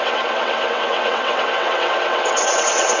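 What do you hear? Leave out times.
Metal lathe running steadily with a motor whine as the cutting tool faces a ledge off a metal lens filter adapter ring.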